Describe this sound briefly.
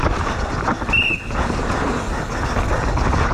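Downhill mountain bike at race speed on rough dirt: wind rushing over the GoPro's microphone mixed with tyre and chassis clatter over roots and rocks.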